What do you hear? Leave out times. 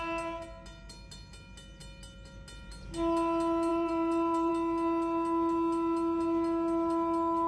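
A caboose's air horn sounds the grade-crossing signal on one steady note: a long blast, a short one.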